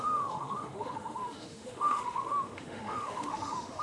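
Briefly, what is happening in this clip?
Many caged zebra doves (perkutut) cooing at once, their short curved coo notes overlapping one after another without pause.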